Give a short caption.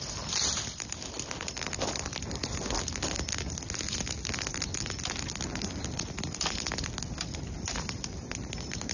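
Dry sticks and twigs snapping as they are broken by hand, with dead leaves rustling, over a small campfire crackling: irregular sharp cracks all through.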